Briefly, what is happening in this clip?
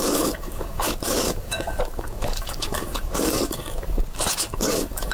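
Close-up slurping and chewing of noodles in spicy broth, in repeated sudden wet bursts, with chopsticks scraping and clinking against the bowl.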